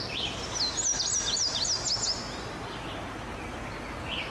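A songbird singing: a quick run of high chirping notes for about two seconds, then a shorter phrase near the end, over faint outdoor background.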